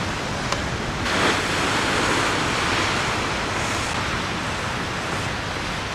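Wind and the wash of the sea past a square-rigged sailing ship under way: a steady rushing hiss that swells for a second or so about one and a half seconds in.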